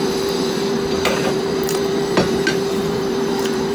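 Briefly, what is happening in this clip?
Someone eating chicken with their hands: a few small sharp clicks and mouth sounds.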